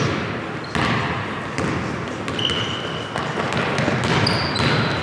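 A basketball bouncing on a hardwood gym floor in irregular thuds during play, with two short high squeaks typical of sneakers on the court, over the noise of players moving in the hall.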